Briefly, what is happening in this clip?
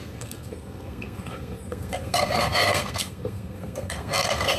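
Knife and fork cutting grilled beef on a glass plate, the blade scraping and clinking against the glass in several spells of quick back-and-forth strokes.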